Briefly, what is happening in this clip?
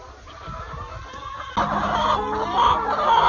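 A flock of brown laying hens clucking and calling together, many overlapping calls.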